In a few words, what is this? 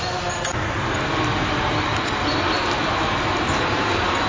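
forestry machine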